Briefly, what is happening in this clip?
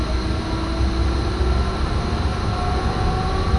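An NS SGM Sprinter electric multiple unit accelerating, heard from its cab. The electric traction whine climbs steadily in pitch while the rumble of the wheels on the rails grows louder.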